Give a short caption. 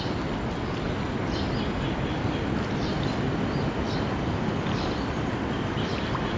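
A small boat's engine running steadily.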